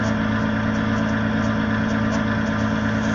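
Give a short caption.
Ig-Max 1607 500W PC power supply running: a steady hum with several fixed tones that do not change pitch.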